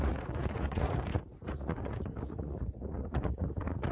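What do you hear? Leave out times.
Wind buffeting the phone's microphone.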